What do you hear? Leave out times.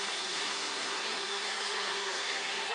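Wall-mounted electric hand dryer blowing steadily, a rush of air with a steady motor hum under it, used here to dry hair.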